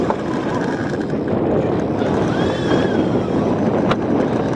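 Steady rumbling noise of a small open fishing boat at sea, with a brief high wavering call about halfway through.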